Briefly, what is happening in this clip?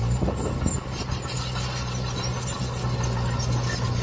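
Diesel engine of a small crawler bulldozer running steadily under load.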